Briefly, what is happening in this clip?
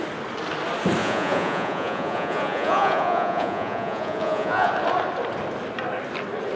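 Ice hockey play on a rink: skates scraping on the ice, with sticks and puck clacking and sharp thuds of the puck or players hitting the boards, among scattered shouts from players.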